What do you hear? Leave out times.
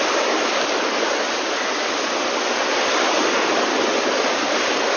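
Small waves breaking and washing up a sandy beach.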